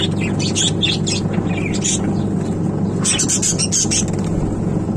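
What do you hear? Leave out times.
Budgerigars chirping and chattering.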